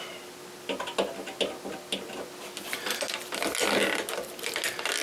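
Light metal clicks and taps, then about five seconds in a hand-cranked drill starts turning with a steady gear rattle as it drills out a rivet holding a dryer drum glide.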